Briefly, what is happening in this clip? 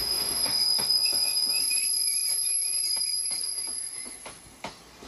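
Sleeper train hauled by DE10 diesel-hydraulic locomotives passing close by as it runs into a station. The locomotives' engine rumble comes first.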